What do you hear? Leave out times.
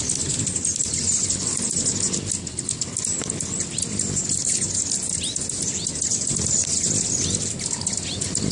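Hummingbirds at a nectar feeder: a steady, high, rapid twittering and whirring of wings, with scattered sharp clicks and a few short chirps.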